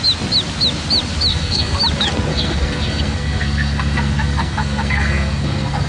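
Duckling peeping rapidly: a string of short, high, falling chirps about four a second, fading about two and a half seconds in, followed by softer, lower chirps.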